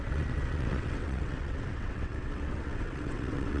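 Royal Enfield Interceptor 650's parallel-twin engine running steadily at cruising speed through aftermarket exhausts, a low even rumble with a rush of wind and road noise over it.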